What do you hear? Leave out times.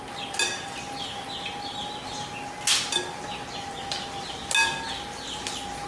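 Serving spoons clinking against a glass mixing bowl while vegetables are scooped out and dropped onto a parchment-lined sheet pan: about half a dozen sharp clinks spread apart.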